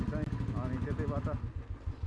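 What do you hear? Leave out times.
Motorcycle engine running at low speed, a steady low throb of evenly spaced firing beats.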